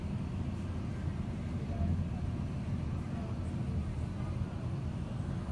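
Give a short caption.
Steady low engine and road rumble heard from inside a moving road vehicle.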